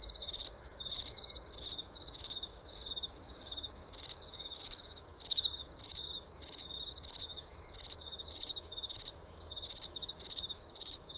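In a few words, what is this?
cricket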